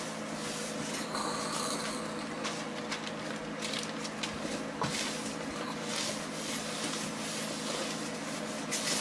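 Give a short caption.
A clothes iron sliding back and forth over waxed craft paper on a padded ironing board, pressing it onto cotton fabric: uneven paper rustling and scraping with small knocks, over a steady low hum.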